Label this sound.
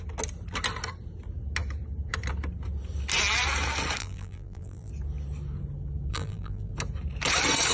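impact driver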